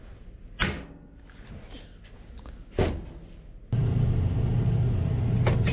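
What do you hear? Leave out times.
New rivets being set in an espresso machine's bottom plate.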